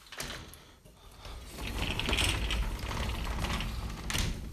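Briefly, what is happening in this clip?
Handling noise from a handheld phone being moved about among furniture.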